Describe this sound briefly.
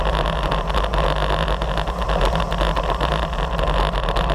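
Steady rush of wind over the microphone mixed with tyre hum on a rough chip-seal road, from a bicycle riding at race speed in a pack of cyclists.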